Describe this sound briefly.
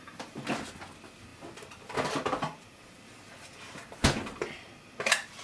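Scattered knocks and clinks of kitchenware being handled.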